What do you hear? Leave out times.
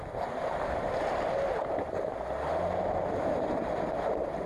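Mercedes-Benz GL 350 SUV driving through a snowmelt puddle.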